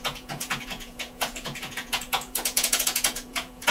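Typing on a computer keyboard: irregular key clicks, a quick run of keystrokes in the second half, and one louder key strike just before the end.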